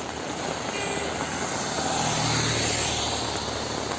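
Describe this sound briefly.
Steady heavy rain.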